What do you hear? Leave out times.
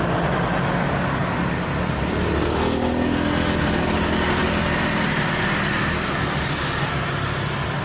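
Road traffic: a motor vehicle drives past.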